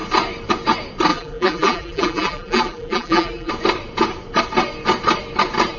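Several daffs, hand-held frame drums, beaten together by hand in a fast, even Duffmuttu rhythm, several strikes a second, over a steady held tone.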